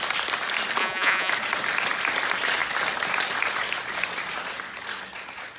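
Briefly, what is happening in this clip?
The last chord of an upright piano dies away.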